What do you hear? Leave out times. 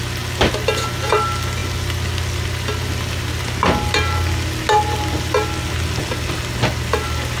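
Sausage and spinach sizzling steadily in a skillet, with scattered knocks and scrapes of a spatula working stuck gnocchi out of a saucepan into the pan.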